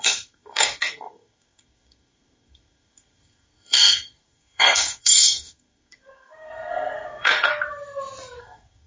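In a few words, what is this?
spoon in glass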